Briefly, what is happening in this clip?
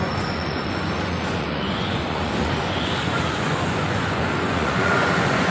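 Steady outdoor city background noise, an even hum of road traffic.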